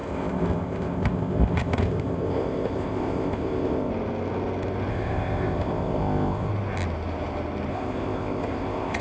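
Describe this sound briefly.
Car driving on a wet road at night, heard from inside the cabin: a steady low engine hum under tyre and road noise.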